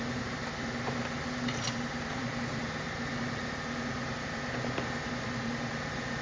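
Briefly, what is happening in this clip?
A motor runs steadily with an even, slightly pulsing drone.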